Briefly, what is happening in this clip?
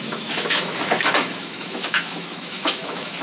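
Cloth rubbed across a whiteboard to erase it: faint, irregular swishing strokes.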